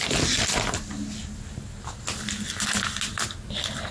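Plastic binder sleeves crinkling as trading cards are slid into their pockets: faint rustling with several sharp snaps of the plastic, about half a second in and three more in the second half.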